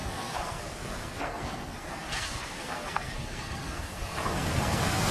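Wind buffeting an open-air phone microphone over a rough, steady rush of sea noise, with a few faint knocks. The noise swells louder near the end.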